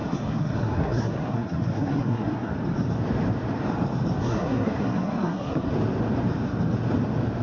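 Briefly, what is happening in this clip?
CN double-stack intermodal container train passing at speed: a steady, loud rumble of steel wheels on rail as the container-laden well cars roll by.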